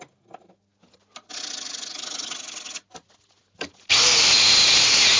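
Light handling clicks and a short scrape, then about four seconds in a power tool fitted with a wire wheel starts abruptly and runs steadily, deburring the engraved steel branding iron.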